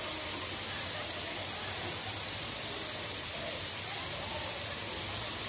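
Waterfall pouring down a narrow rock gorge into a pool: a steady, even rush of falling water.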